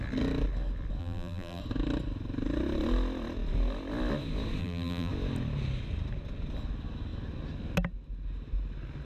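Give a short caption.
Off-road motorcycle engine revving hard, its pitch rising and falling repeatedly as the rider works the throttle, heard close up from the bike itself, with a couple of sharp knocks.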